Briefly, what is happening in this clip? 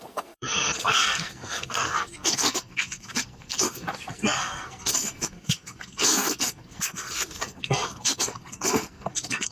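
Close-miked eating: wet, irregular chewing, lip-smacking and mouth clicks as meat is chewed with the mouth open.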